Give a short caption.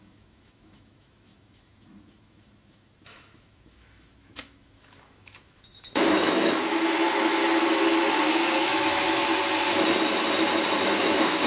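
Belt grinder running, with a small metal scabbard fitting held against the abrasive belt and ground.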